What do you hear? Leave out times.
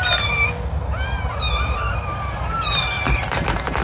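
Young kittens mewing over and over in short, high, thin calls.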